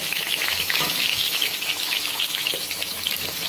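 Shallots, mustard seeds and curry leaves frying in hot oil in a kadai: a steady sizzling hiss with a constant patter of small crackling pops.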